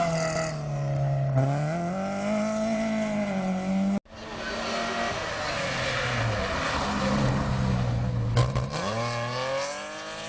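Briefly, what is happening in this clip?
Rally cars at full throttle on a closed road stage, engines revving up and dropping back again and again through gear changes, in several short clips that cut off abruptly.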